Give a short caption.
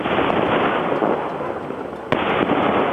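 Home-made aerial firework shells bursting.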